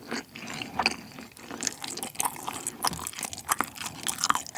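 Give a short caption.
A man biting and chewing rice cakes and sausages off a sotteok-sotteok skewer topped with ketchup: continuous wet chewing and mouth clicks, with a couple of quieter pauses.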